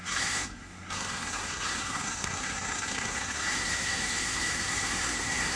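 Cordless reciprocating saw cutting slits into 4-inch PVC well pipe to make a slotted well screen: a short burst about half a second in, then a steady cut with a high whine from about three and a half seconds in. Underneath, an engine idles steadily throughout.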